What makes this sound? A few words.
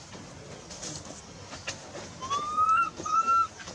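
monkey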